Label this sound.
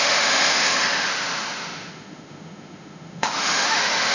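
electric fabric cutter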